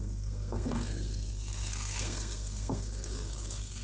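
Card peeling off a gel printing plate, the tacky paint crackling faintly as it lets go, with a couple of light knocks from handling.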